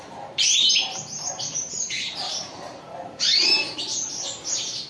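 European goldfinch twittering in three short bursts of quick, high chirps, the loudest about half a second in.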